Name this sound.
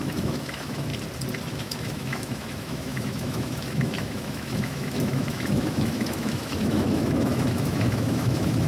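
thunderstorm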